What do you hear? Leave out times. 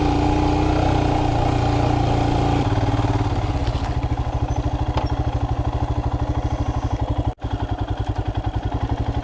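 Royal Enfield Himalayan's single-cylinder engine running steadily under way.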